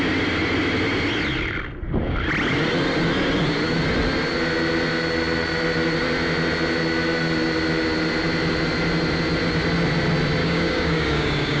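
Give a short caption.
Small camera drone's electric motors and propellers whining steadily, heard from the drone's own onboard camera.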